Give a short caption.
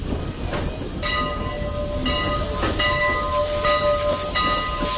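A train pulling out slowly, a bell ringing in a steady regular rhythm over the low rumble and clanks of the wheels on the track.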